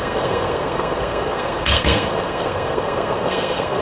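A rubber stamp block knocked down twice in quick succession, two sharp taps a little under two seconds in, as it is inked and pressed.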